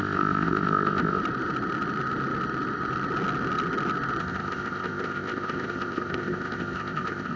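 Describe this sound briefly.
Bicycle disc brake dragging on a steep descent: a steady squeal with the rushing of semi-metallic pads, carried loudly through the camera mount, over tyre and road rumble.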